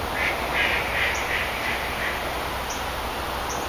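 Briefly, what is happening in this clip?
Geese and other waterfowl calling from a pond in scattered bursts of honking.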